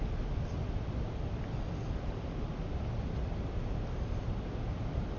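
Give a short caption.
Steady rush of churning water from the dam's outflow, strongest in the low end, with a faint tick now and then.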